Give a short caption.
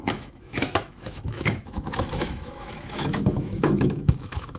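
Doll packaging being opened: scissors snipping and plastic blister packaging and cardboard being handled, heard as an irregular run of sharp clicks, crackles and rustles.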